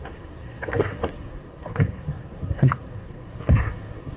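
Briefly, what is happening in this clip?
Small waves slapping against the hull of a race boat sitting slow or drifting in a chop.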